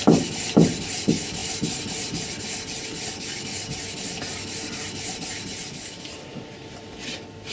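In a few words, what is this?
sanding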